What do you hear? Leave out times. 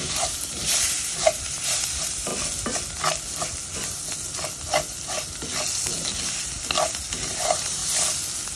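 Raw rice and onion slices frying in olive oil in a pot, sizzling steadily, while a spoon stirs through the grains with frequent short scrapes and clicks against the pot. This is the rice being toasted until it turns opaque and starts to brown.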